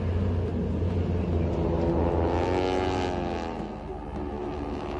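Engines of a formation of six propeller airplanes flying overhead: a steady low drone that swells about halfway through, its pitch bending down as the planes pass.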